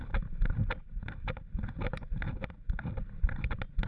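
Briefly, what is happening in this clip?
Handling noise from a GoPro HERO3 in its case strapped to a walking dog's back: a steady rumble with many small clicks and knocks as the mount rubs and shifts with the dog's movement.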